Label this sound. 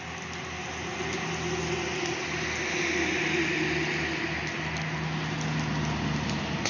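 vehicle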